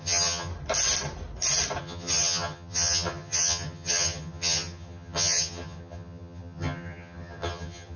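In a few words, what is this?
ratchet wrench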